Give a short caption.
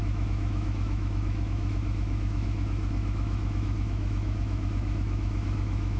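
River cruise ship's engines running with a steady, loud low drone heard from the deck while the ship is under way.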